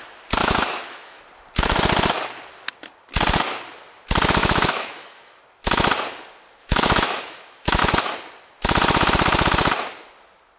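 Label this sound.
submachine gun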